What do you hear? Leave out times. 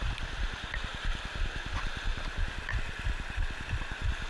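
Mountain creek running and gurgling over rocks, a steady rushing sound.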